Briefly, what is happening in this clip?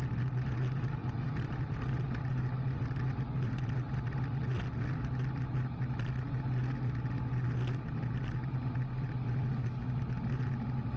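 A motor vehicle's engine running at a steady speed with a constant low drone, under an even rush of road and wind noise.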